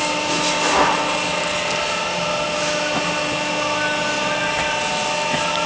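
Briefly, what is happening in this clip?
Barwell ECO Plus rubber preforming machine running, with a steady hum of several constant tones under a hiss.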